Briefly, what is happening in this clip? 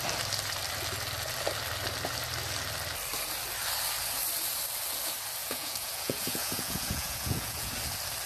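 Chicken pieces sizzling in hot oil in an iron kadai, with scattered clicks and scrapes as a metal slotted spoon stirs the spice powders in.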